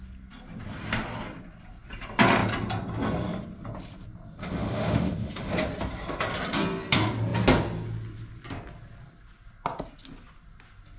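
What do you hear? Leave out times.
Metal cake pan clattering and scraping as a baked cake is taken out of a small electric countertop oven.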